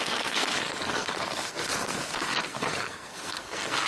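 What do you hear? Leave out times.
Irregular rustling and crinkling of a nylon hiking tent being handled.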